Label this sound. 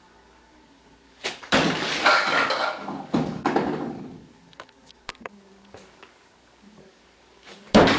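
bowling pins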